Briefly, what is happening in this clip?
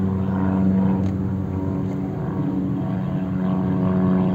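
A distant engine droning steadily, its pitch falling slowly.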